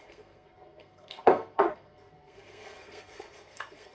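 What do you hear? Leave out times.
A person chewing a bite of pizza crust, with a few short crunchy sounds from the mouth and a paper napkin rustling as the mouth is wiped.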